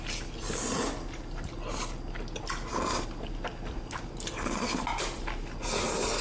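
Slurping and chewing of black bean noodles, close to a microphone, in about five short bursts.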